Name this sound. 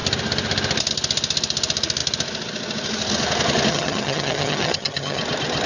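boat engine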